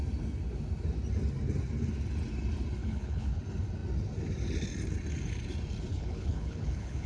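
Freight train cars rolling past: a steady low rumble of steel wheels on the rails, with a brief brighter hiss about four and a half seconds in.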